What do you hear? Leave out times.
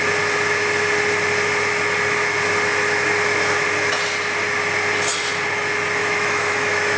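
MIG welding on a steel engine-bed frame.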